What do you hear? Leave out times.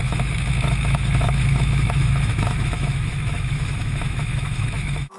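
Piper L-21B Super Cub on a rough grass strip heard from a camera on its landing gear.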